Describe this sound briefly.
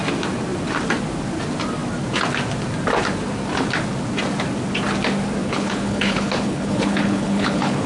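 Footsteps walking on a concrete alley floor.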